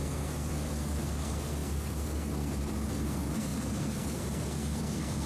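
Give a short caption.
Grain thresher running steadily while threshing.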